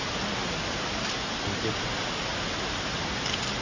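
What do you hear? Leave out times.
Low, murmured conversation over a steady rushing background noise, with a few faint clicks.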